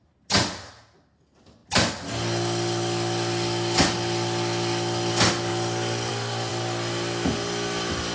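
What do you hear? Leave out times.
Cordless finish nailer firing nails into door casing.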